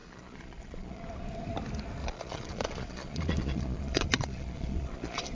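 Stunt scooter's wheels rolling over concrete sidewalk and curb, under heavy wind rumble on the microphone. There are sharp clacks of the scooter striking the concrete about three and a half seconds in and again near the end.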